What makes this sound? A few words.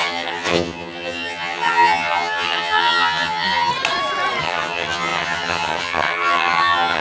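softball bat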